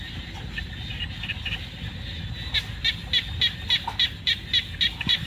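A small animal's chirping call, repeated in a steady series of short chirps at about three a second, faint at first and louder from about halfway, turning into quicker, softer chirps near the end.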